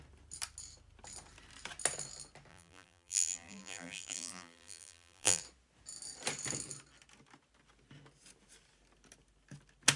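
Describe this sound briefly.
Irregular clicks, snaps and knocks of plastic clips and the metal palmrest frame of a Dell Inspiron N5110 laptop as the top cover is pried loose by hand.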